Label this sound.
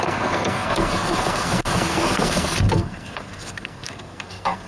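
traffic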